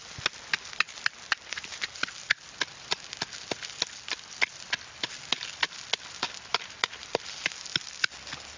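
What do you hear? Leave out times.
Knife chopping red chillies and garlic in a coconut-shell bowl.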